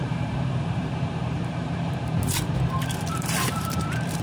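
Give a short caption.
A few light clicks and clinks of kitchen handling at the stove, over a steady low hum.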